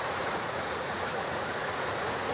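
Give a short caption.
Small mountain waterfall pouring over rocks into a pool.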